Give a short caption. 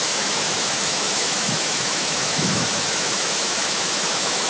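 Steady rushing roar of a wide, multi-tiered waterfall, water pouring over rock ledges in many cascades.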